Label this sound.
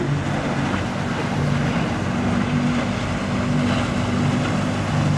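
boat engine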